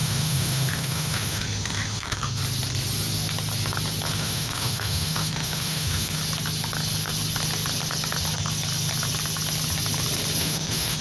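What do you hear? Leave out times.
Aerosol spray paint can hissing in long bursts with brief breaks.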